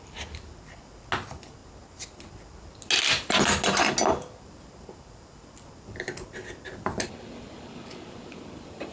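Small metal hand tools handled over a cutting mat. There are faint ticks and scrapes of a microspatula working fibre cord into the gaps between stone tiles, and a short burst of metallic clatter about three seconds in. Faint snipping and scraping of scissors follow.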